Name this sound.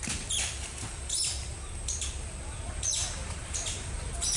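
animal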